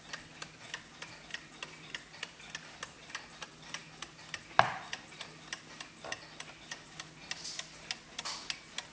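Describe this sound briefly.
Antique Junghans mantel clock's movement ticking fast and evenly, running.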